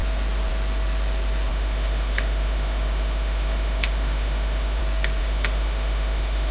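A handful of separate computer keyboard clicks over a steady low electrical hum and hiss, with a faint steady whine.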